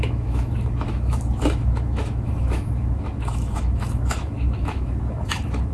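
Close-up mouth sounds of someone chewing a piece of fried chicken in red sauce, with many short wet clicks and smacks over a steady low hum.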